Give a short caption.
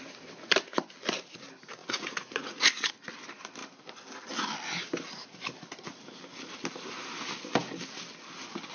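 Cardboard shipping box being torn open by hand: cardboard ripping and flaps rustling, with many irregular sharp clicks and knocks as the box is handled.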